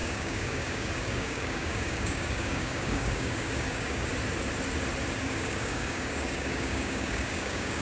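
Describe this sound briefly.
A train running with a steady rumble.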